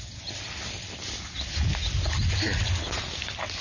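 A young calf grazing close by, tearing and chewing short grass, with a few sharp clicks. There is a louder stretch in the middle and a low rumble throughout.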